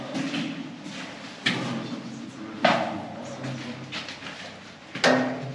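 Four sharp knocks spaced one to two and a half seconds apart, the third and fourth the loudest.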